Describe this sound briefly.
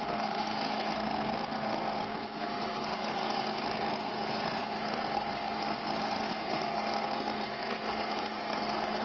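John Deere LX176 lawn tractor's engine running steadily as the tractor pushes slush with its front blade.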